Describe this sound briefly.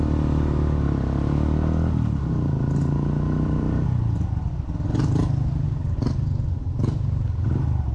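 Motorcycle engine running under way, its pitch rising and falling with the throttle, with frequent clattering knocks as the bike rides over a rough dirt road.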